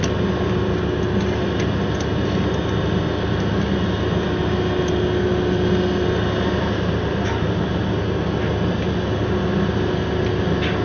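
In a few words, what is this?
ship engine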